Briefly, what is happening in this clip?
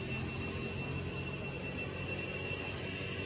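A steady, high-pitched insect drone, one unbroken whine with a fainter overtone above it, over a low rumbling background.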